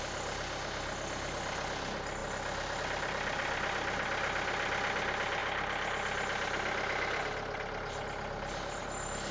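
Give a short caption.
Mahindra compact tractor's diesel engine running steadily while it carries a large log on its front-loader forks.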